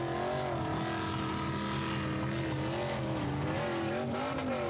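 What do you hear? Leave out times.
Rock bouncer buggy's engine revving hard under load on a steep dirt hill climb.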